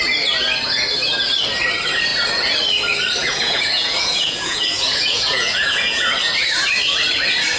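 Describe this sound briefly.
Caged white-rumped shamas singing in a dense, unbroken chorus of overlapping whistles, trills and chattering calls, many birds at once.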